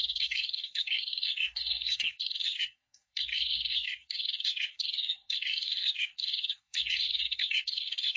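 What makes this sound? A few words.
songbird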